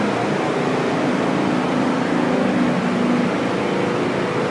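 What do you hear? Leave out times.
Steady drone of idling diesel fire-truck engines over street noise, a low hum with a few steady tones that holds level throughout.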